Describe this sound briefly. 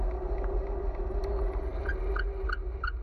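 Steady wind rumble on a bike-mounted action camera's microphone while riding, with road and traffic noise underneath.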